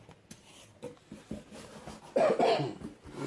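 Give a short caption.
A man coughing.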